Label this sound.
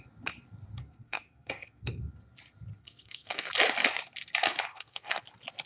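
card pack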